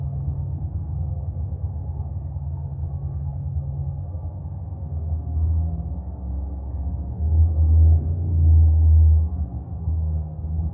South Haven Lighthouse, South Haven, Michigan, USA - South Haven Lighthouse Geophone
Geophone recording from South Haven Lighthouse
Van Buren County, Michigan, United States, 23 July 2022